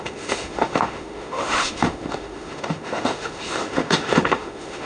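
Cardboard box being opened by hand: scattered scraping and rustling of the flaps with a few sharp clicks and knocks, the sharpest about two and four seconds in.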